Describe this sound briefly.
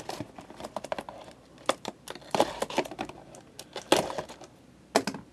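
Plastic trading-card pack wrappers being torn open and crinkled by hand in quick, irregular rips and rustles.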